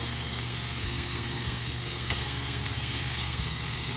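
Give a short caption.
Thinly sliced beef sizzling in a hot frying pan, the sizzle starting as the meat is dropped in, with a few light taps of a wooden utensil as it is stirred.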